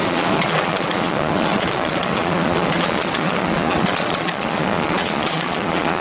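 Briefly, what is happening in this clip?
YH-005D automatic terminal crimping machine running, a steady mechanical clatter of many quick clicks as it carries wires along and crimps terminals onto them.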